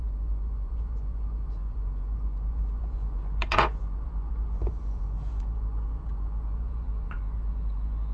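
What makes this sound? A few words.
hum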